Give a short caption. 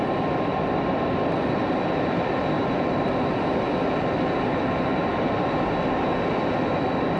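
Airbus A380's four turbofan engines (Engine Alliance GP7200s) running at taxi idle: a steady rush of jet noise with a thin, high whine held over it.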